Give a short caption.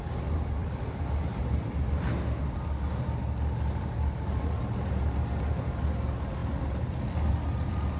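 Monster truck engine running loudly under power, a deep steady rumble.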